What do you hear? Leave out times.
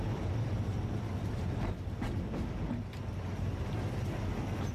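Great Orme Tramway's cable-hauled tramcar running on its rails: a steady low rumble with irregular clicks and knocks from the wheels on the track.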